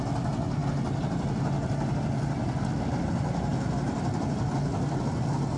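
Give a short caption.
Claas Crop Tiger 40 combine harvester running steadily while it cuts rice: engine hum together with the threshing machinery.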